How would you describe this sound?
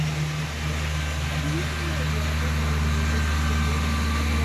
Sound effects > Vehicles
A tractor passing by slowly.